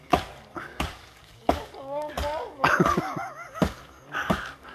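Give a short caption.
An axe chopping into a tree trunk.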